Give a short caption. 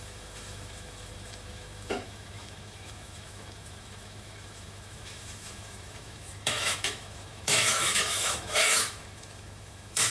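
Metal spoon stirring chopped strawberries and sugar in a small stainless steel saucepan as the sugar melts into a compote, clinking and scraping against the pan.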